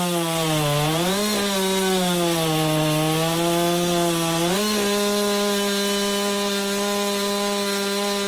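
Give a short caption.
Husqvarna 560 XP 60 cc two-stroke chainsaw running at full throttle while cutting through a thick beech trunk.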